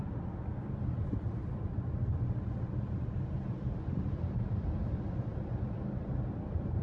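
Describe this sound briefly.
Steady low drone of road and engine noise inside the cabin of a moving car.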